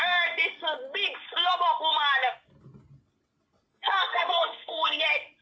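A woman talking in two stretches, with a pause of about a second and a half in the middle.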